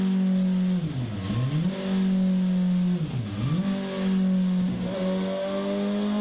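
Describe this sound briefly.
Suzuki GSX-S 750 inline-four engine running under load through a Scorpion Serket Taper slip-on exhaust.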